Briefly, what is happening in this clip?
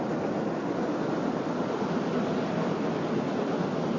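Steady, loud drone of running machinery: a rushing noise with a faint hum that does not change.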